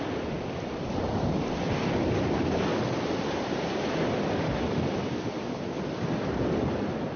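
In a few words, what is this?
rushing noise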